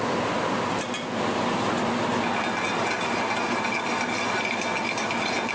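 Steady noise at a commercial gas range, with light scrapes and clinks of metal pans and utensils in the second half. A faint, high, steady tone comes in about two and a half seconds in.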